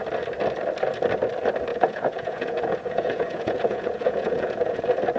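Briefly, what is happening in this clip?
Underwater sound of a creek heard through a submerged camera: a steady, muffled rush of flowing water with constant fine crackling and clicking.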